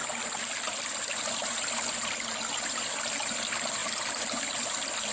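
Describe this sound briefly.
A steady high-pitched insect drone.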